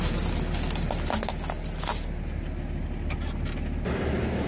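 A car engine idling steadily, with a burst of sharp clicks and clinks between about a half and two seconds in.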